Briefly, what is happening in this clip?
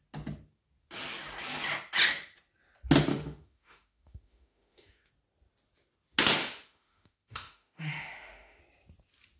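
Knocks and clatters of tools and plastic and metal TV parts being handled.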